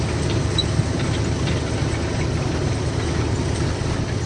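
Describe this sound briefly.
Ashok Leyland ten-wheeler goods truck's diesel engine running steadily on the road, heard from inside the cab with tyre and road noise.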